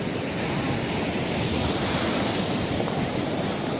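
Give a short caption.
Sea surf breaking and washing over a shallow rocky shore, mixed with wind buffeting the phone's microphone, as a steady rushing noise.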